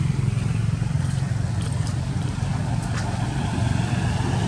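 A motor vehicle engine running steadily, a low hum, with a few faint, brief high clicks about halfway through.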